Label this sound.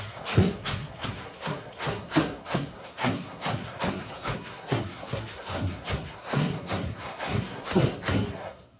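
scraper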